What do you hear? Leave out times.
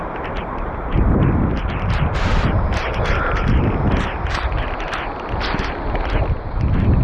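Heavy rain and strong, gusty wind buffeting the microphone, the noise swelling and easing with each gust.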